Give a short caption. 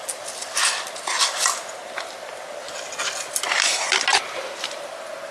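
Light clicks and scrapes of a metal utensil against cookware.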